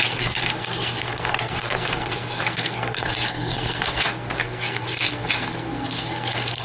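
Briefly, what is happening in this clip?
A sheet of paper being folded and creased by hand into a paper airplane.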